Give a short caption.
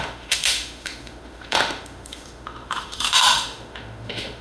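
Cooked Dungeness crab shell being cracked and broken apart by hand: irregular sharp cracks and snaps.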